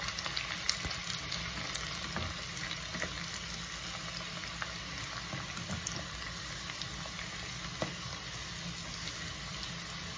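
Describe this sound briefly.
Food deep-frying in a small stainless-steel pot of hot oil: a steady crackling sizzle as it is stirred with a wooden spatula.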